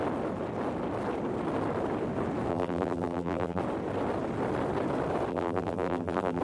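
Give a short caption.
Steady rush of wind buffeting a microphone held out of the window of an InterCity 125 High Speed Train running at speed, with the train's running noise mixed in beneath it.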